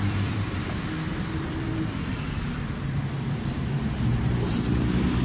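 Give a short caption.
Road traffic: motor vehicle engines running and passing close by, a steady low hum whose pitch shifts as vehicles come and go.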